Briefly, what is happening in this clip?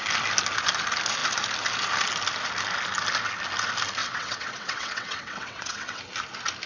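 Battery-powered Plarail C12 steam locomotive toy pulling container wagons round plastic track: its small motor and gearbox whirring with a rapid clicking clatter.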